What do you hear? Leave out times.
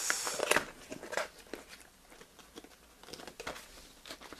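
Cardboard product box being opened by hand.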